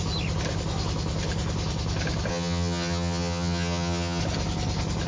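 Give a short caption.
Stationary Petter-type diesel engine running steadily with an even, low-pitched beat.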